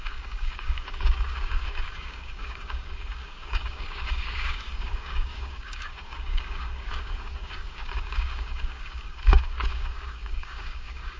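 Mountain bike ridden along a forest trail: continuous tyre and trail noise with small rattles and clicks from the bike, a sharp knock about nine and a half seconds in, and wind rumbling on the microphone.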